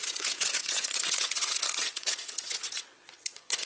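Crinkling and rustling of clear plastic packaging as a packet of sticker sheets is handled and opened, easing off about three seconds in.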